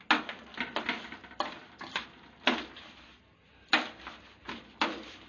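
Chopsticks knocking and clicking against a stainless steel pot as raw veal is turned and mixed in its marinade: about ten irregular sharp knocks, with soft wet rustling between them.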